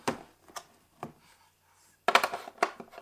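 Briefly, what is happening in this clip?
Small plastic toy dolls knocking and clattering against a plastic dollhouse, a toy cradle and the tabletop as they are handled: irregular clicks and taps.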